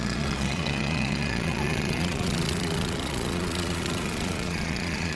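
Riding lawn mower engine running steadily under load as the mower is driven up a muddy slope.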